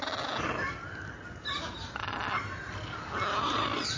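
Macaws squawking: one loud, harsh call at the start, then quieter calls about two seconds in and again near the end.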